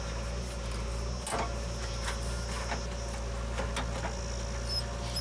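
Diesel engine of a JCB 3DX backhoe loader running steadily while it works, with a few sharp clanks and knocks spread through.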